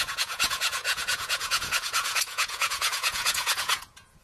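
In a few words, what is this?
handsaw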